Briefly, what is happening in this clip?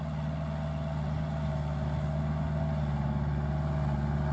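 Kubota L5018VN tractor's 50 hp four-cylinder diesel engine running steadily under load as it drives a rotary tiller through dry stubble. It grows steadily louder as the tractor approaches.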